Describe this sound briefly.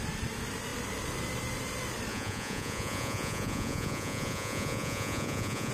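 Corded electric drill driving a self-drilling screw into a metal roofing sheet.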